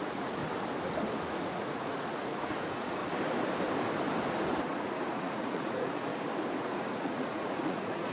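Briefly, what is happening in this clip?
Wood campfire burning with a few sharp pops and crackles over a steady rushing hiss.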